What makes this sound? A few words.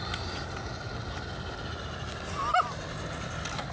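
bird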